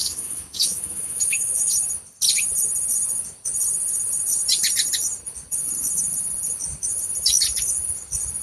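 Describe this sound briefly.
Steady high-pitched chorus of insects.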